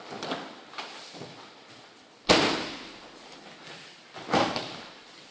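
Aikido breakfalls: bodies thrown onto foam tatami mats, with a loud slap about two and a half seconds in and another about four and a half seconds in, and lighter thuds before them.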